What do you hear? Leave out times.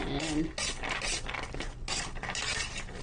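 A metal spoon stirring raw marang seeds around a metal baking pan: irregular scraping of seeds and spoon on the pan, with sharp clinks of the spoon against the pan's rim.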